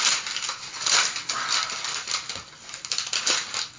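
Brown kraft packing paper crinkling and rustling in irregular bursts as it is pulled and crumpled out of a cardboard shipping box.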